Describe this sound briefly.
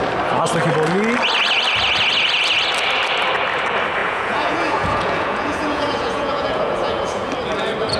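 Echoing gym-hall ambience: many overlapping player and spectator voices and a basketball bouncing on the hardwood court in short knocks.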